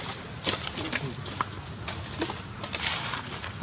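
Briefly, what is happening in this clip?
Outdoor background sound: a steady low rumble with scattered short crackles and clicks, and faint voices.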